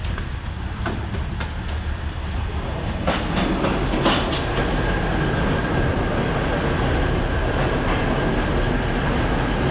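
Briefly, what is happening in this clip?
Alishan Forest Railway train running, heard from the cab.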